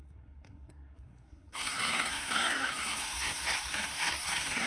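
Milwaukee cordless drill spinning a hole saw through an old wooden floorboard, its teeth cutting out a round plug. It starts a little under two seconds in and stops suddenly near the end.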